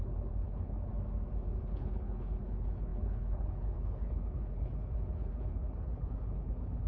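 Steady engine and road rumble heard from inside a moving city bus, heavy in the low end, cutting off abruptly near the end.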